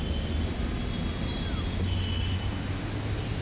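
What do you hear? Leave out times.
Steady low rumble outdoors.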